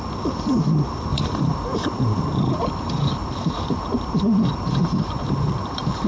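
Red foxes feeding at close range, with an irregular run of low grumbling sounds and a few sharp crunchy clicks as they jostle over the dry food, one low vocal sound standing out about four seconds in.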